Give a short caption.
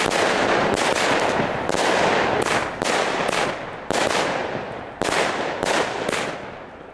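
Argento Jade Dragon firework cake firing shot after shot.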